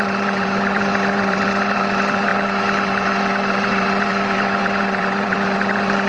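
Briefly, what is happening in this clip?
Homemade helicopter's engine and rotor running steadily on the ground.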